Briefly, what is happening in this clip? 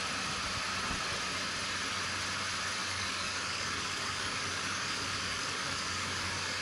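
Kubota ARN460 combine harvester running under load as it cuts and threshes flattened (lodged) rice: a steady, dense engine and machinery noise.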